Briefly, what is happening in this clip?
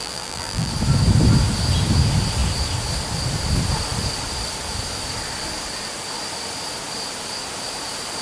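A cricket trilling in one steady, high-pitched note with a faint pulse.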